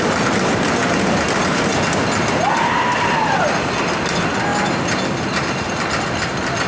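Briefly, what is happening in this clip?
Wooden roller coaster train rumbling and clattering along its wooden track.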